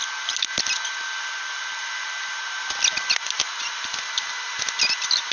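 Small clicks and taps of flat-pack furniture parts and hardware being handled during assembly, with a cluster of sharp clicks about half a second in and more scattered clicks in the second half.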